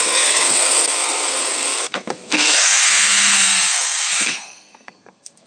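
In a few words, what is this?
power saw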